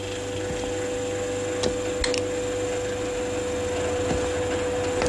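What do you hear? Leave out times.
A steady hum on one tone, slowly swelling, with a few sharp isolated clicks.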